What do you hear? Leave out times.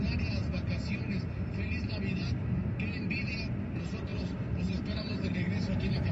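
Car cabin noise while driving at speed: a steady low rumble of engine and tyres on the road, with an indistinct voice underneath.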